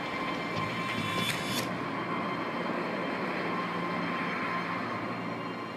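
Steady city street noise: a continuous hiss and hum of traffic with no clear single event.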